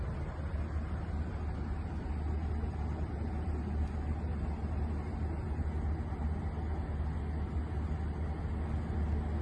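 Steady cabin noise of an airliner in flight: an even rush of engine and airflow noise over a strong low hum, running unbroken.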